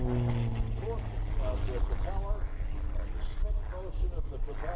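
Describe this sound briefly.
Propeller engine of an Extra 330SC aerobatic plane droning overhead.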